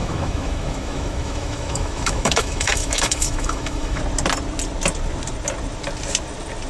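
Car moving slowly, heard from inside the cabin as a steady low rumble, with a quick cluster of sharp metallic clicks about two seconds in and a few scattered clicks over the next few seconds.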